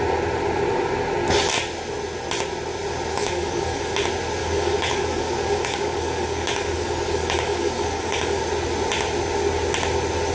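Andeli inverter TIG welder in cold pulse (spot) mode, fusing stainless steel exhaust pipe without filler rod. The arc starts about one and a half seconds in and fires in short, evenly spaced zaps, a little more than one a second, over a steady hum.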